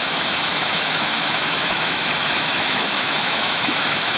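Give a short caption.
Steady rush of flowing water from a stream, an even hiss that does not change.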